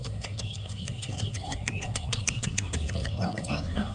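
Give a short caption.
Birds calling.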